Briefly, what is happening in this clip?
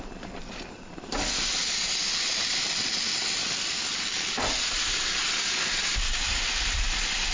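Marinated chicken pieces sizzling on the hot grates of a gas grill.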